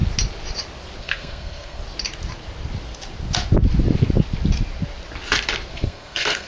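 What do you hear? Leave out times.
Copper pipe and fittings being handled and pushed together: scattered knocks and light clinks of copper.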